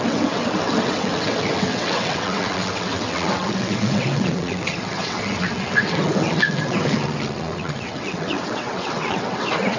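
Pickup truck engine running under load as it pulls a boat on its trailer up a launch ramp, a low steady drone, with short bird chirps above it in the second half.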